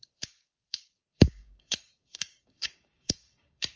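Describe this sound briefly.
Compoform V1.1 slider fidget worked back and forth in the hand.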